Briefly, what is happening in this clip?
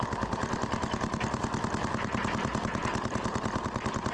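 Paintball markers firing in a fast, even stream of shots.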